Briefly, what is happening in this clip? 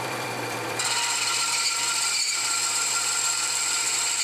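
Bandsaw converted from wood to metal cutting, running and sawing through steel.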